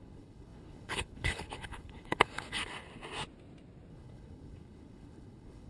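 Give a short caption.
Close handling noise.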